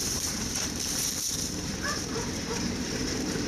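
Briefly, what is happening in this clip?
Garden hoe chopping and scraping into sandy soil to dig up Jerusalem artichoke tubers, irregular crunching strokes as the earth is turned over.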